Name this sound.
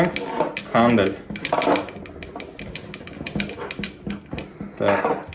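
rifle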